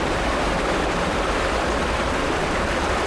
Bow River bend near Banff
high water flow on a side tributary of the Bow River
21 June 2012, 08:30